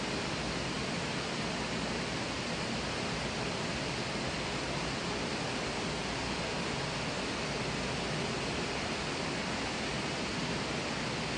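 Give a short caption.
Steady, even rush of running water from an indoor rock-lined water feature, with a low rumble underneath and no changes.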